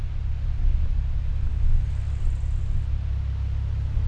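Low, steady rumble of a Cessna O-2A Skymaster's front and rear piston engines running, heard from far across the airfield and blurred by wind on the microphone.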